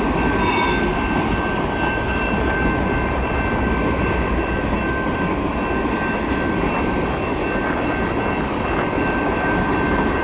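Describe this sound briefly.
Freight train cars rolling past at a railroad crossing: a steady loud rumble and rattle of wheels on rail, with a continuous high-pitched tone over it and a few faint clanks.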